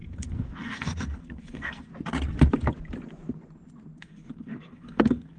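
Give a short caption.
Irregular knocks, clicks and scrapes inside a hollow plastic cooler box as a soft-shelled turtle is grabbed with long metal gripping pliers. The tool and the turtle bump against the cooler's walls and floor.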